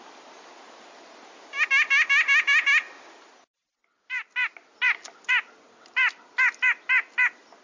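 White-breasted nuthatch calling: a quick run of about eight notes a little under two seconds in, then, after a brief gap, about ten separate call notes at uneven spacing.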